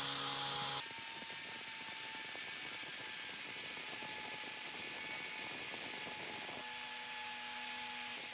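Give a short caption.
Angle grinder spinning a polishing wheel against a steel knife blade: a steady high motor whine and hiss that shifts abruptly in pitch and tone several times.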